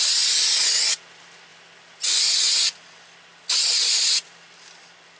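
Aerosol can spraying cleaner onto a brake rotor: a steady hiss that stops about a second in, followed by two short bursts.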